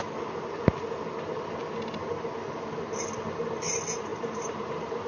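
Bangles on a wrist chinking lightly as the arm moves, a few short chinks about three to four seconds in, with one sharp click about a second in, over a steady background hiss and hum.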